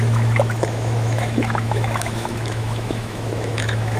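Spinning reel being cranked as a small hooked bass is reeled in, heard as faint scattered clicks over a steady low hum. A bird chirps briefly about a second in.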